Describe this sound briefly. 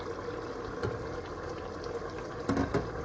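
Tomato and red palm-oil sauce sizzling and bubbling in a stainless steel pot on medium heat, with a steady hum underneath.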